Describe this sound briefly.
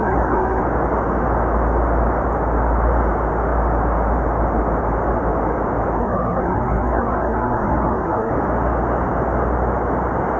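Steady rushing noise of sea surf and wind, with a deep rumble underneath that swells gently now and then.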